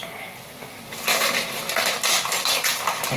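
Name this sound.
plastic bag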